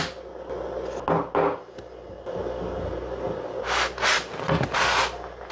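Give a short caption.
A Savage Axis bolt-action rifle being handled on a wooden floor.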